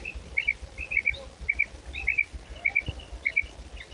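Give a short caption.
Female quail calling.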